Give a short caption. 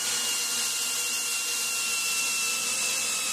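A few scattered clicks and taps.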